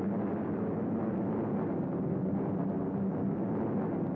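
Steady, loud drone of piston aircraft engines at cruise, a continuous rumble with a steady low hum and no separate bangs.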